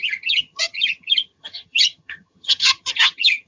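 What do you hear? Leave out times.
Budgerigar chirping and warbling: a fast, near-continuous string of short, high chirps and squawks with brief pauses, and a few sharp clicks.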